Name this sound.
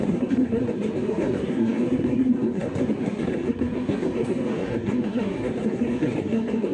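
train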